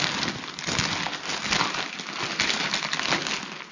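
Clear plastic wrapping around a folded fleece blanket crinkling and crackling irregularly as it is handled.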